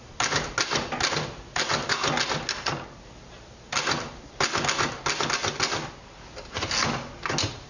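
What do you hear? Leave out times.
1938 Royal DeLuxe manual portable typewriter being typed on: quick runs of sharp keystroke clacks with short pauses between words, and carriage returns between the lines.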